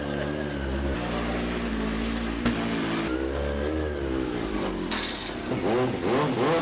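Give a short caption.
Kawasaki ZX-6R 636 inline-four sportbike engine idling and being blipped.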